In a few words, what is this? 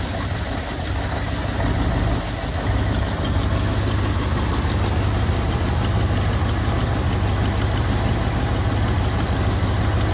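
car engine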